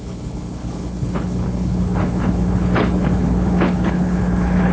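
Soundtrack drone: a low steady hum that slowly swells louder, with a few faint swishes, and a higher steady tone joining near the end.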